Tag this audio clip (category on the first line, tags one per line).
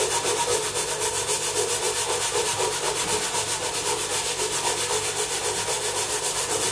Sound effects > Objects / House appliances
clean
cleaner
noise
pot
rustle